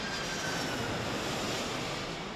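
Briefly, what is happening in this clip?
Boeing KC-767 tanker on landing approach passing low overhead.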